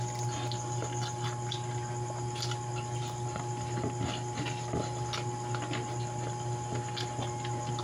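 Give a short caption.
Close-up mouth sounds of someone eating pansit noodles and fried daing (dried fish): irregular soft clicks and smacks of chewing, a few louder ones, over a steady low hum.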